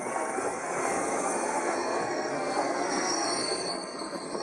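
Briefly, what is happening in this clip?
TTC Hawker-Siddeley H4 subway train rolling along the track through an underground station and slowing.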